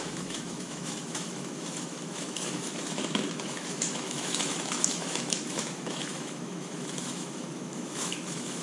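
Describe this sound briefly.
Scattered light crackles and clicks from close handling, over a steady low room hum.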